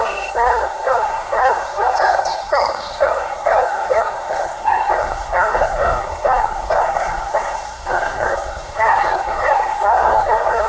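Hunting dogs baying a wild boar that is standing its ground: faint, steady barking at about two to three barks a second, keeping on without a break.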